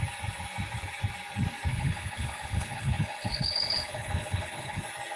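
Low, irregular rubbing and fumbling against a phone's microphone over a steady faint hiss, with one short high chirp about three and a half seconds in.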